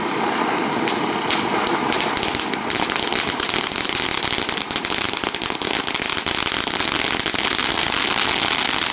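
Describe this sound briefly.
Pyrotrade PGE406-2 Mega-Fan fountain-battery firework burning, a loud rushing hiss of spraying sparks laced with dense crackling.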